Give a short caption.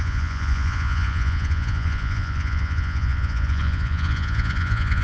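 Motorcycle engines idling while stopped, the Suzuki SV1000S's V-twin closest, with a steady high whine underneath.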